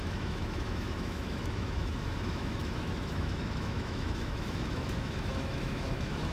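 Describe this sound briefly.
Steady road and engine noise of a car being driven, heard from inside the cabin, mostly low in pitch and even throughout.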